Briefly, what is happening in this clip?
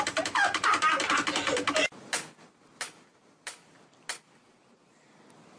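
Rapid clatter of small plastic pieces as a Perfection game board springs up.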